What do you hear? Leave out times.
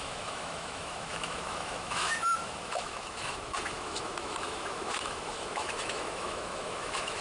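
Steady outdoor background noise with a dozen or so short, sharp chirps and clicks scattered through it, some with a brief whistle-like note.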